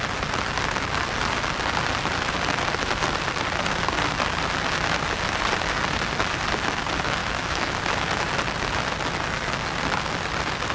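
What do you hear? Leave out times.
Steady rain falling, an even dense hiss.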